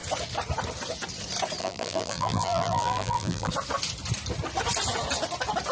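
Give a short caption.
Chickens clucking in short calls, with scattered light clicks and knocks.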